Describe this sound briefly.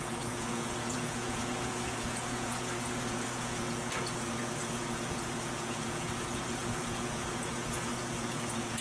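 K40 laser cutter's stock exhaust fan running steadily, with a constant motor hum and the rush of air through the duct and a vane anemometer. A few light clicks.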